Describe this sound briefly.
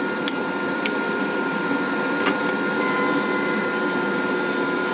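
Jointer running steadily, with its cutterhead taking light cuts off the face of a rough black walnut block on its final flattening passes.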